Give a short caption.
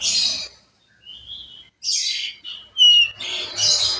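Asian pied starling singing a long, varied run of short whistles, chatters and harsh notes.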